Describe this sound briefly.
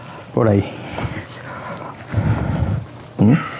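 Pine needles and branches rustling as hands work through the foliage to wire it, with small clicks. Several short sounds that glide up and down in pitch cut in.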